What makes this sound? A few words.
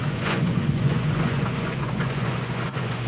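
rain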